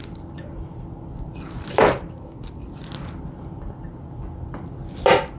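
A metal spoon clinks twice against an enamel mixing bowl, once about one and a half seconds in and again near the end, each a sharp clink with a short ring. Between the clinks there is only faint handling of the filling and leaf.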